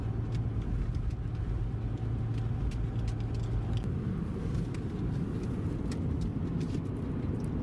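Steady road and engine noise inside a moving car's cabin, a low rumble with a steady hum that fades about four seconds in.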